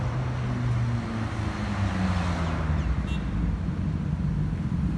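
Highway traffic going by. A vehicle passes close in the first couple of seconds, its engine note falling as it goes. Then motorcycle engines approach and grow louder near the end.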